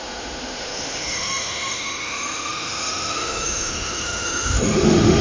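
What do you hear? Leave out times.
A bank of seven jet engines on a car spooling up at start-up, several whines rising in pitch together as the sound grows steadily louder.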